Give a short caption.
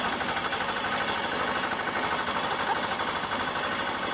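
Tractor engine idling.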